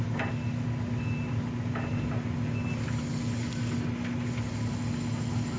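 Steady low drone of running machinery aboard a longline fishing boat, with a few short high beeps and a couple of knocks.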